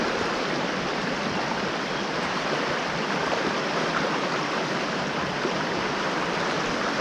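Fast-flowing river water rushing steadily past the bank, an even continuous wash.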